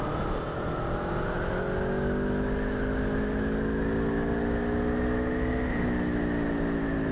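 Aprilia Tuono V4 Factory's 1100 cc V4 engine pulling under light throttle, its pitch rising steadily for about six seconds, then dropping abruptly and easing down slowly.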